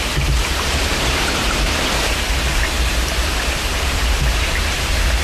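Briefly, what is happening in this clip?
Steady rushing of a nearby stream.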